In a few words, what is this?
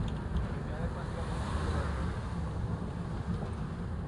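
vehicle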